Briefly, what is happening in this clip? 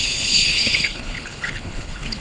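Scuba diver breathing through a demand regulator underwater.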